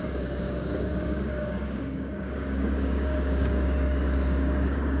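XCMG XE135B crawler excavator's diesel engine and hydraulics running under load as the machine digs and swings, a steady low hum with a thin whine over it, growing louder about halfway through.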